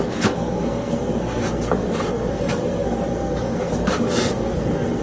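Laptop booting: a steady low fan hum with a few faint, brief clicks scattered through it.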